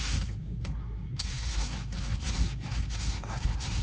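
Paint roller loaded with white paint rolling over an RV's interior panel: a rasping hiss that swells and fades with the back-and-forth strokes.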